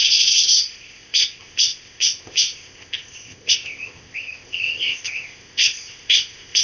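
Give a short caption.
Caged pancawarna songbird calling.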